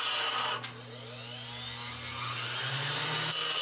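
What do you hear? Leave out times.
A few light knocks of metal parts being handled.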